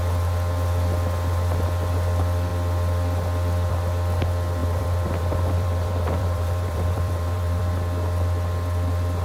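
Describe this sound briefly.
Fishing boat's outboard motor running steadily at speed, with wind and the rush of water from the wake.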